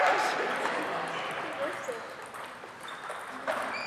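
Reverberant sports-hall ambience just after a table tennis rally ends: a brief squeak at the start while the echo dies away, then faint voices and a single ping-pong ball click from the other tables near the end.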